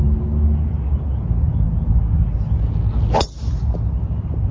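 Driver striking a rubber golf ball off the tee: one sharp impact about three seconds in, over a steady low rumble.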